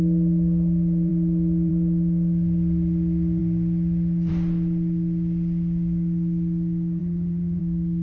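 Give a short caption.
A large metal Buddhist bowl bell rings on after a stroke of a padded mallet. It holds a low steady hum with a few higher overtones, one of them wavering slightly, and slowly fades.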